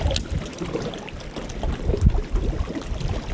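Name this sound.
water lapping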